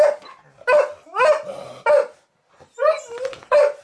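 Large dog barking again and again, about six loud barks roughly half a second apart, several sliding up and down in pitch, with a longer drawn-out bark about three seconds in.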